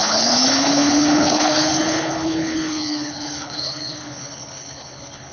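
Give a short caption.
Electric motor and propeller of an RC model Corsair throttling up for takeoff.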